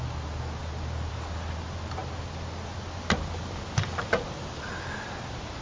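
A few sharp clicks and knocks of guns being handled on a shooting bench, one rifle set down and a carbine picked up, a little past halfway, over a steady low hum.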